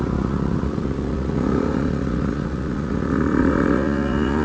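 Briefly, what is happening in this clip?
Motorcycle engine running in traffic as the bike picks up speed.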